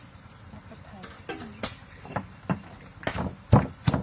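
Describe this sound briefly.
Stone pestle pounding red chillies and garlic in a stone mortar.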